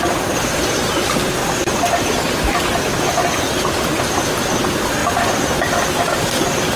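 Insects trilling in short high-pitched bursts that repeat every second or so, over light rustling and footfalls of someone walking through grass and brush.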